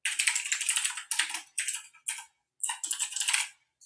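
Typing on a computer keyboard: quick runs of keystrokes separated by short pauses, starting about a third of a second in and stopping just before the end.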